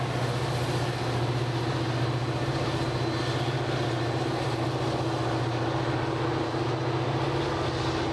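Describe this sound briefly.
Metra diesel locomotive's engine running with a steady drone as the commuter train moves along the platform track and draws away.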